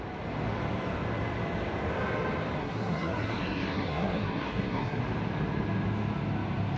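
Steady road traffic noise, engines and tyres, with a low engine rumble underneath, getting louder about half a second in.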